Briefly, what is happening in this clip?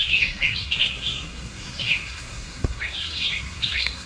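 Small birds chirping busily: many short, high chirps that slide downward, often several in quick succession.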